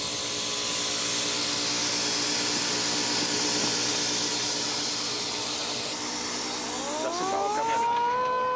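Steady mechanical rushing hiss with faint low hums under it. About six and a half seconds in, a single clear tone slides slowly upward and then holds, like a long howl.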